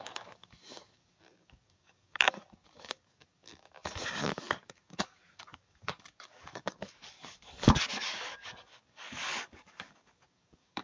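Handling noise: scattered rustling, scraping and knocks as the phone and toy figures are moved about by hand, the loudest a thump about seven and a half seconds in.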